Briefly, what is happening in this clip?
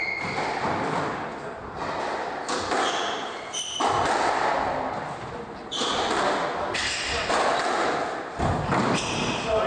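Squash rally: the ball struck by rackets and smacking off the court walls in repeated sharp hits that echo around the hard-walled court, with brief shoe squeaks on the wooden floor.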